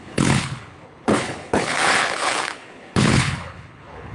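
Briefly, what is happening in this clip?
Consumer aerial fireworks going off overhead.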